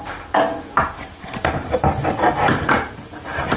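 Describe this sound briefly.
Metal tubular crash bar knocking and scraping against a motorcycle's frame brackets as it is worked into position by hand: a dozen or so irregular sharp clunks with rubbing in between.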